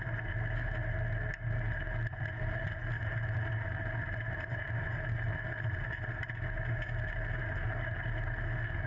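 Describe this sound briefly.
Open off-road buggy running fast down a dirt road, heard from a camera mounted on its body: a steady engine drone with low rumble from the tyres on gravel and some wind. The revs stay fairly even.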